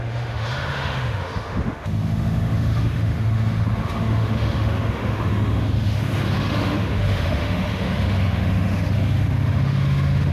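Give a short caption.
Show cars and muscle cars driving past one after another, engines running.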